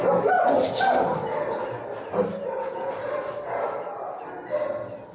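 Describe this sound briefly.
Shelter dogs barking in repeated bursts from the kennels, several at a time.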